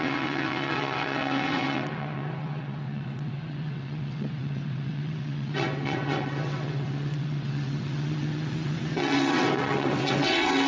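Diesel locomotive's air horn sounding for a grade crossing as the train approaches: one long multi-tone blast, a brief short sounding about five and a half seconds in, and another long blast starting near the end, over a steady low drone.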